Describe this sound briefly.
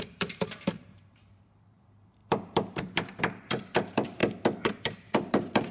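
Hammer striking the rusty steel underbody of a van: a few separate knocks.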